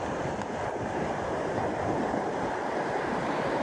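Small sea waves breaking and washing through the shallows: a steady rush of surf that grows slightly louder toward the end.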